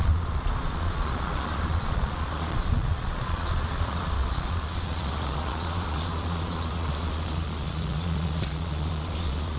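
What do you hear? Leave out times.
Steady low rumble of road traffic under a chorus of insects.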